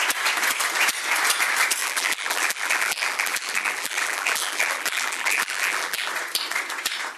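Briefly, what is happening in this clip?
Audience applauding, many people clapping together.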